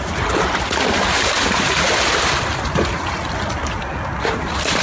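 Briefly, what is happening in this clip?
A horse's hooves splashing and sloshing in shallow creek water, with irregular splashes throughout as it paws and steps about.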